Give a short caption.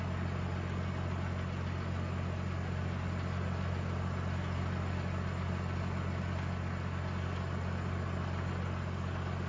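An engine idling steadily, a constant low hum that holds one pitch throughout.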